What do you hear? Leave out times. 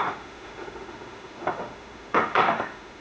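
Filled glass canning jars and kitchen utensils being handled and set down on a tiled countertop: a few separate clinks and knocks.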